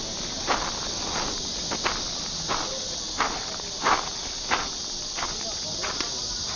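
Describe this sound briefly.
Irregular footsteps over a steady, high-pitched insect hum.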